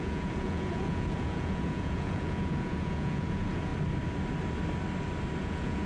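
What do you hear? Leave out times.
Cabin noise of a Boeing 787-8 airliner taxiing after landing.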